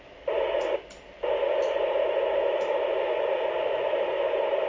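Amateur radio FM receiver hiss: a noisy signal through the ISS voice repeater with no readable voice in it. It starts about half a second in, breaks off briefly about a second in, then runs on steadily.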